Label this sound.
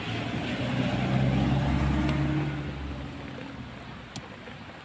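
road traffic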